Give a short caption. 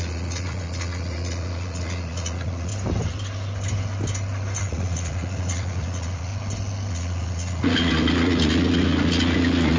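Large John Deere farm tractor's diesel engine running steadily under load as it pulls a zone builder through the field.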